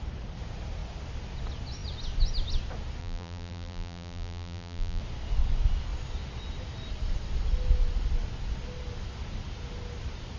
The bloops you hear at the beginning of this recording are little fish in the pond, coming up to nibble my finger I dipped in the water!